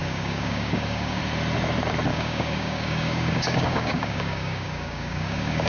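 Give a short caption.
A 4x4 SUV's 3.0-litre V6 engine running at low revs as it crawls over a rock step, its note swelling and easing with the throttle.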